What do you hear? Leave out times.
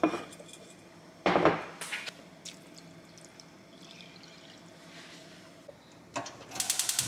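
Kitchen work: utensils knocking and clinking against dishes.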